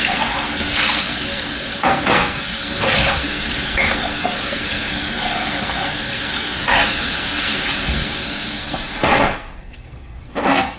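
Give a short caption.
Water running from a kitchen sink faucet, with several sharp clinks and knocks over the flow.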